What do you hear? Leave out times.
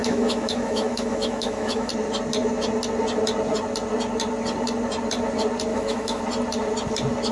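Portable milking machine running on a cow.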